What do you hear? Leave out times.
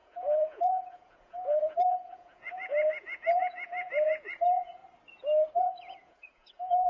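Greater painted-snipe giving a long, steady series of low hooting calls, with lower notes that slide downward mixed in between.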